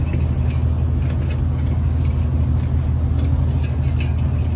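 Steady low machine hum, with faint scattered small clicks and ticks over it.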